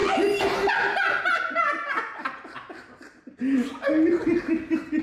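Several men laughing hard together, several voices at once. The laughter dips briefly about halfway through, then picks up again in a run of short repeated laughs.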